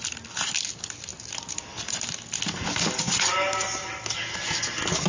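Clear plastic and tape wrapping on a homemade paper figure crinkling as it is handled, in many short crackles.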